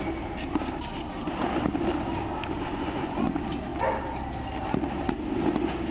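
Crackling rustle and rubbing of clothing close to the microphone, with many small knocks, as the rider wearing the camera is frisked by hand.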